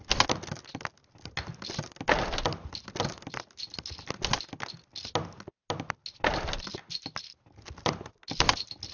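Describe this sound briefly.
Campfire crackling: a dense, irregular run of small crackles and pops, with no steady beat.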